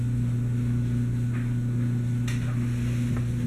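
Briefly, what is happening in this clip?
A steady low hum runs unchanged throughout. A few faint soft clicks and rustles from the album's plastic page protectors being handled come through it.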